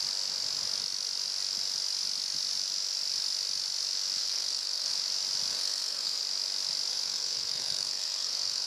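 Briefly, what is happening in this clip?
Steady, high-pitched chorus of insects in the forest, with a faint repeating pulse above it that comes and goes. Under it runs a weaker, even rush of falling water from the waterfall.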